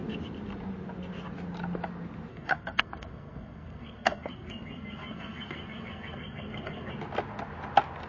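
Screwdriver clicking and scraping on the screws and plastic mounting plate of a Lexus IS250 side mirror as the screws are backed out, with sharp clicks about three seconds in, around four seconds and near the end. Over the middle a bird chirps in a quick, even series for about three seconds.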